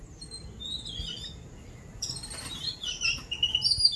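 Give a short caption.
A group of babblers calling at close range: a steady run of short, high, chattering chirps from the adults and their caged chicks, with louder bursts now and then and a few faint knocks.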